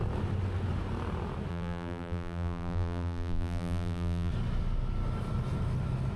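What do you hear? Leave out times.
Motorcycle engine running under way, with road and wind noise over it.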